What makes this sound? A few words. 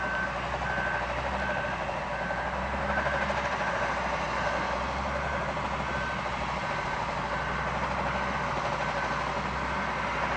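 reversing alarm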